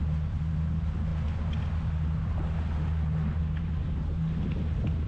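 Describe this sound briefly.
Wind buffeting the microphone and water rushing past the hull of a sailboat under way, over a steady low drone.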